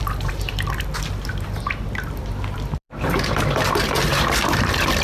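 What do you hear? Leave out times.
Hands squelching soaked baobab fruit pulp in a pot of liquid, with small drips and splashes.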